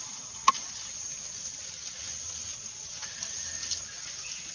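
Outdoor forest ambience: a steady high-pitched insect drone, broken by one sharp click just under a second in and a few fainter clicks near the end.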